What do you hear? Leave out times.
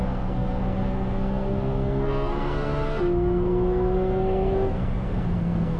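Porsche 718 Cayman GT4 RS's 4.0-litre naturally aspirated flat-six on a hot lap, heard from inside the cabin. The revs climb and fall back with the gear changes.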